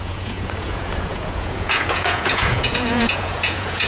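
Wind rumbling on the microphone over sea water washing against shore rocks, with a run of sharp splashes starting about two seconds in.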